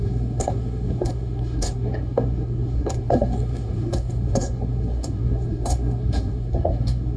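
Small dog chewing a blue chew toy: irregular clicks and crunches of teeth on the toy, a few every second, the sharpest about a third of the way in, over a low steady hum.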